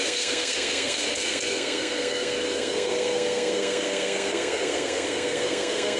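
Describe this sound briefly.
A machine running steadily with a constant hum, under rustling and rubbing handling noise.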